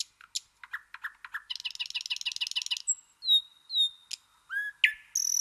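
Songbirds singing: short high chirps, a fast trill of about seven notes a second around one and a half seconds in, then clear whistled notes and more chirps.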